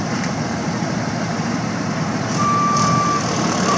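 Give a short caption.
Road traffic passing.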